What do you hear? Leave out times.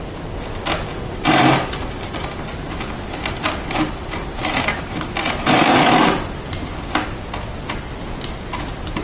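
Steel tools prying, tapping and scraping on a rusted TH350 transmission oil pump, trying to free its rust-seized pump gear.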